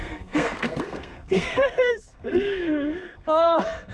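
A man's excited wordless vocalising: breathy gasps and laughing exclamations, ending in a short, high-pitched whoop.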